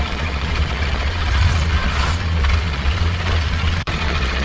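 Long-tail boat engine running steadily under passengers' and market crowd's voices; the sound drops out for an instant about three and a half seconds in.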